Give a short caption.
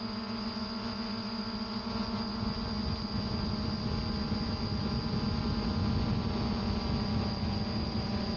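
Hexacopter drone's six electric motors and propellers humming steadily in flight, a mix of steady tones from low to high pitch, with rough rushing air noise underneath.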